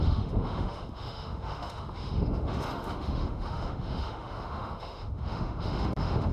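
Wind noise on a handlebar-mounted action camera's microphone during a fast mountain bike descent, mixed with tyres on a dirt trail and the bike's frequent rattles and knocks over the bumps.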